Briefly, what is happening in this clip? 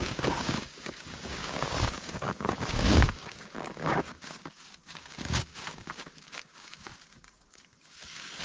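Rope being pulled and cinched over a tarp-covered load on a plastic freight sled, with tarp rustling, scuffing and boots in snow.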